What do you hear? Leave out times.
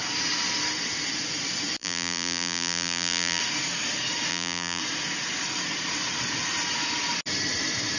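Large industrial band saw running, its blade cutting through a log with a steady, high-pitched noise. The sound drops out very briefly a few times.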